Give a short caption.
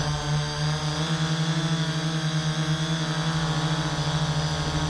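The six electric motors and 11-inch propellers of a 650-size hexacopter hum steadily in flight, heard from a camera mounted on the airframe.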